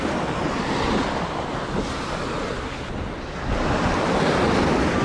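Ocean surf breaking and washing up the beach, with wind buffeting the microphone; the wash swells louder about three and a half seconds in.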